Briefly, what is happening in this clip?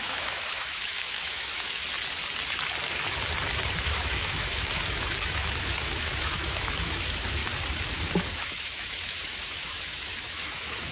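Steady rain falling in woodland.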